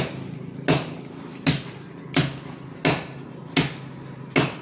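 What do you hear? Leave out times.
A machete chopping into a santol tree branch.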